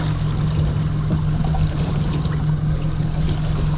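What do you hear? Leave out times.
A 200 hp outboard motor running steadily in forward gear, a constant low hum, with water washing along the hull and wind noise over it.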